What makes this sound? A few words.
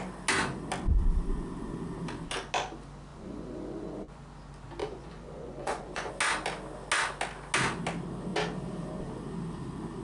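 fork on bowl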